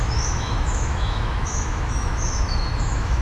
all the mornings of the ... - may 10 2013 fri
Maribor, Slovenia, 10 May, ~07:00